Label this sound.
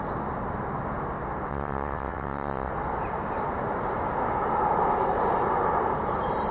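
background rumble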